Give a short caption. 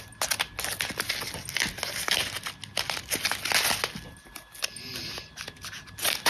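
A plastic pet-food pouch being handled and opened: the packaging crinkles and tears in irregular short bursts of crackling and rustling.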